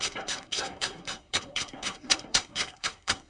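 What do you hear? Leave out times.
A large wire balloon whisk beating a bowl of raw eggs.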